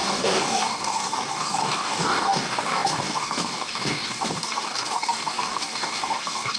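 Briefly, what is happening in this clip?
Thin streams and droplets of water from a Kelvin water dropper falling into glass beakers, a steady trickling and splashing, with a few brief louder clicks.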